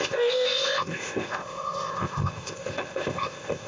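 Chickens in a run calling: one drawn-out, slightly rising hen call in the first second, then a fainter call about two seconds in, with a short knock just after it.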